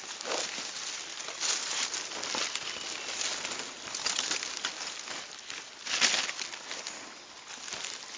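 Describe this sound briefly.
Footsteps crunching through dry leaf litter and brushing through forest undergrowth: an irregular run of crackling steps and rustles.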